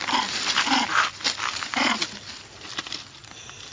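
Baby macaque crying, about three short calls in the first two and a half seconds, then quieter.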